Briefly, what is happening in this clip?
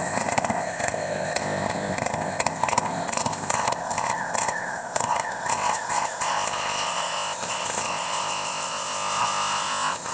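Stihl two-stroke chainsaw running at high revs while cutting teak logs.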